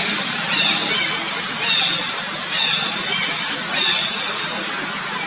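Forest ambience: a steady hiss with short, high bird calls repeating about once a second.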